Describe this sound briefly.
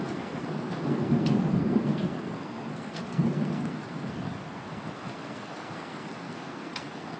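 Heavy rain mixed with hail pattering on a wet timber deck.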